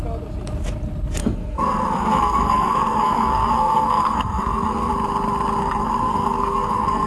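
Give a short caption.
A boat motor running steadily.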